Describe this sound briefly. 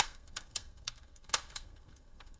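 Douglas fir logs burning in a fireplace, crackling with irregular sharp pops and snaps over a low rumble of the flames.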